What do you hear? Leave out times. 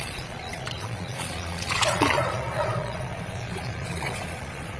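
Water splashing and sloshing as fish thrash in a drag net being hauled through shallow pond water, with a few louder splashes, over a faint steady low hum.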